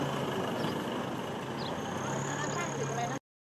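Several people talking in the background over a vehicle engine idling steadily. All sound cuts out abruptly just before the end.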